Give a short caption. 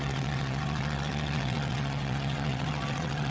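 Mud bog truck engine running steadily at a low, even speed.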